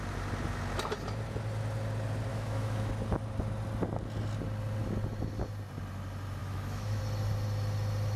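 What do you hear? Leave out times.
Case 580K backhoe's four-cylinder diesel engine running steadily while the backhoe boom and bucket are worked.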